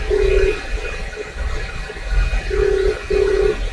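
Telephone ringback tone in the Australian double-ring pattern: two short beeps in quick succession, heard twice about three seconds apart, over a low rumble. It is the sign that the called number is ringing and has not yet been answered.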